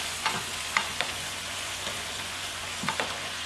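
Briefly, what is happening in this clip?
Tofu cubes and enoki mushrooms sizzling in a soy-chili sauce in a pan, a steady sizzle with scattered pops and clicks as a wooden spatula stirs them. The sauce is bubbling down over medium heat.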